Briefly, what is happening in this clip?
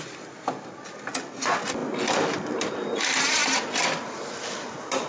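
Cordless drill-driver running in several short bursts as it backs screws out of a Land Rover's steel footwell panel, with a few sharp clicks and knocks of metal between the bursts.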